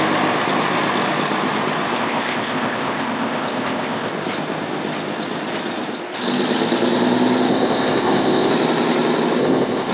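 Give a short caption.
Auckland suburban diesel multiple-unit trains running through a station, with engine noise and steel wheels on the rails.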